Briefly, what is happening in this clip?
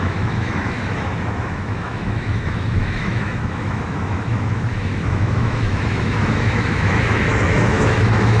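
Steady motorway traffic noise with a low hum, trucks and cars running past, and some wind on the microphone.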